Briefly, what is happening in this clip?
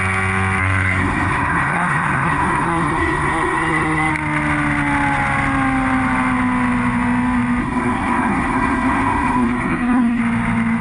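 Motorcycle engine heard from on board while riding on track.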